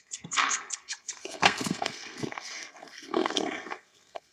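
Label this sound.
horse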